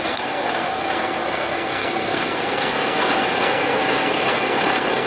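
BMW X3 30d's N57 3.0-litre inline-six diesel idling, with a periodic rattle from the timing chain. The mechanic diagnoses a stretched timing chain slapping against its chain guide, a problem of the tensioner or the chain itself.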